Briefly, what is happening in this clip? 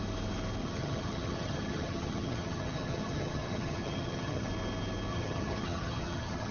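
Eurocopter EC130 helicopter in steady cruise, heard from inside the cabin: its Turbomeca Arriel 2B1 turboshaft and rotors make a constant loud drone, with a strong low hum and several steady high whines.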